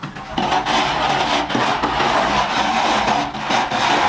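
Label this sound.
plastering trowel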